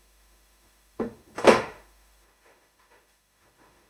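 Two clunks a little over a second in, the second louder and longer, as a single panel radiator and its valve fittings are handled while it is disconnected for lifting off the wall.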